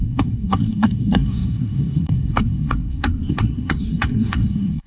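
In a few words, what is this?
hatchet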